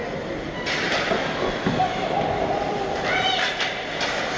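Ice hockey skates scraping and carving on the ice, a hiss that starts abruptly about a second in as skaters rush toward the net, with voices calling across the rink.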